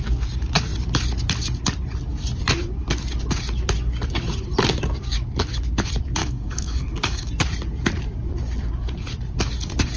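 A Bicycle deck of playing cards being shuffled overhand by hand: quick, irregular clicks and flicks as the cards slap together, a few per second.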